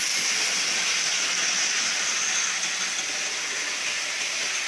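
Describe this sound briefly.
A steady hissing noise that slowly swells and fades.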